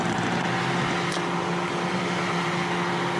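A steady machine hum with a few even tones, and a single faint click about a second in.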